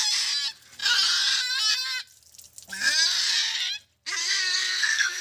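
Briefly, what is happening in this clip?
Black puppy screaming and yelping while held under a hand pump's running water for a bath.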